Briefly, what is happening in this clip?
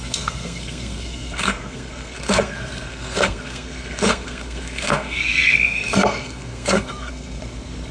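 Milk poured from a carton into a glass mixing bowl of eggs and whisked.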